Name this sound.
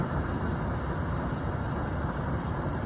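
balloon burner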